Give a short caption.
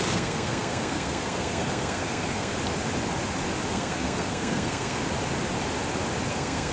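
Mountain river rushing over rapids between boulders, a steady dense water noise.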